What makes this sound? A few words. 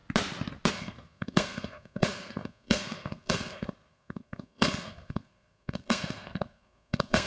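fireworks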